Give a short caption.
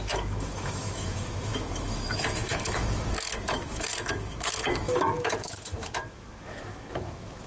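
Ratchet spanner clicking in two short runs, with metal clinks, as a 17 mm nut is done up on the new lower ball joint's bolt.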